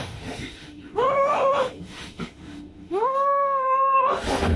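Cats yowling at each other in a standoff: two drawn-out cries, the second held steady for about a second, with short hissy noise bursts at the start and near the end.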